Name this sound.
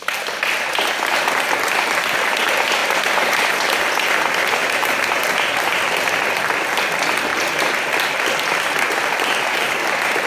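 applause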